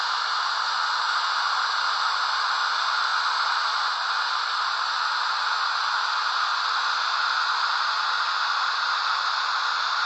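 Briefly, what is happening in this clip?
Märklin H0 model of a DB class 150 electric locomotive rolling slowly past, its sound decoder playing a steady hissing electric-locomotive running sound through the model's small speaker.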